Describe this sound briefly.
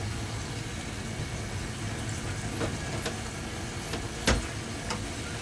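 Pan of ajillo oil heating on a lit stove: a steady low hiss and rumble with a few light knocks.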